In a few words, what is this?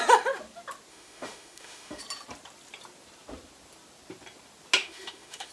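dishes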